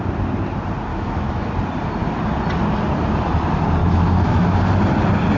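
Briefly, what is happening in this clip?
City street ambience.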